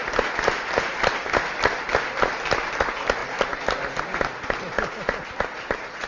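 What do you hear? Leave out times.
Audience applauding: a dense patter of many hands clapping, with a few louder claps standing out at a fairly even beat.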